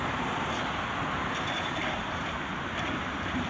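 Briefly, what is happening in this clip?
Heavy machinery running: a mobile rock crusher and a Komatsu PC360LC excavator's diesel engine and hydraulics working rock beside it, a steady dense machine noise with no pauses.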